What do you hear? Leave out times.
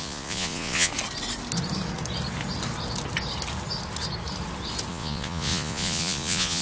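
Dry bamboo-shoot sheaths and fallen bamboo leaves rustling and crackling as they are handled.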